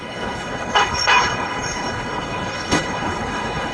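Steady street traffic noise with a vehicle horn giving two short honks about a second in, and a single sharp knock near three seconds.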